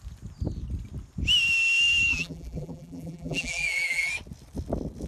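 A person whistling shrilly twice, each whistle held just under a second, about one and a half and three and a half seconds in, the second dipping slightly in pitch, as a shepherd does to move a flock of sheep. Under it, steady low scuffling and knocking from the moving flock.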